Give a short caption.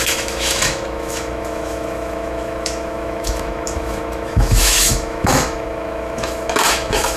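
Scattered sharp clicks and knocks of cardboard boxes and card supplies being handled on a tabletop.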